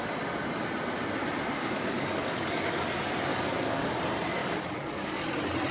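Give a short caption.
Road traffic on a city street.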